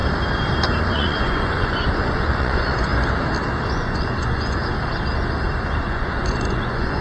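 Steady outdoor background noise with a low rumble, and faint, scattered short bird chirps above it.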